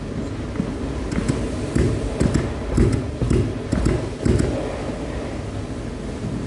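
Engine parts being handled during Peugeot 103 moped engine assembly: a quick run of about a dozen light, sharp clicks and taps in the middle of the stretch, over a steady low hum.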